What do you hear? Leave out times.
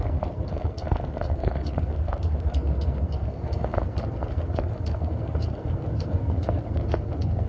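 Cab noise of a vehicle driving at highway speed.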